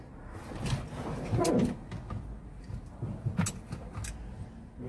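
Metal clicks and knocks of locking pliers and steering-column parts being handled, with one louder knock a little under two seconds in.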